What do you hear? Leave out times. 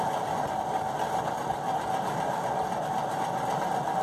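Steady mechanical hum, like a running motor, with one constant mid-pitched tone that does not change.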